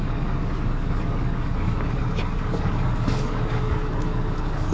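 Rosenbauer airport fire tanker's engine and fire pump running steadily, a continuous low rumble while water is being supplied to the roof turret.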